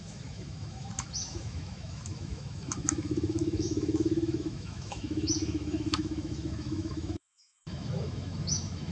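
Forest ambience: short high chirps every second or two and a few sharp clicks, with a low buzzing hum that starts about two and a half seconds in, pauses briefly, and runs for about four seconds. The sound cuts out completely for a moment near the end.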